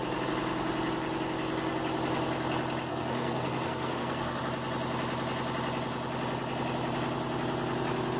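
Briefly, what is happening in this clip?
Kubota B7000 compact tractor's diesel engine idling steadily.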